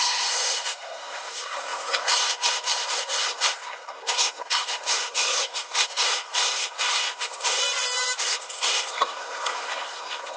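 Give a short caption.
A hand trowel scraping and rubbing through damp sand-cement screed mix on a concrete floor, in irregular strokes with occasional small knocks.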